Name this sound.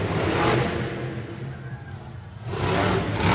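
monster truck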